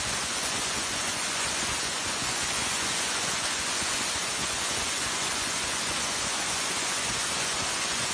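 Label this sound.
noise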